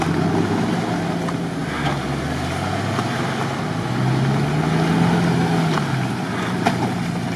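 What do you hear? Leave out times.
Off-road vehicle's engine running as it drives slowly over rough ground, its pitch rising and falling several times with the throttle, with a few scattered knocks and rattles.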